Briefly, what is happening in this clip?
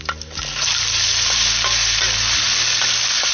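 Metal wok spatula clinking and scraping against a wok while food fries in shallow oil.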